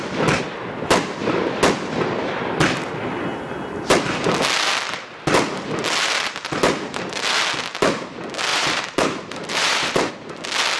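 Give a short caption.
Gemstone 'Here We Go' firework barrage cake firing.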